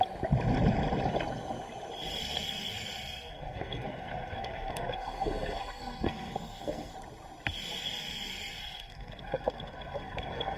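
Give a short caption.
Scuba diver breathing through a regulator underwater, heard in a muffled way.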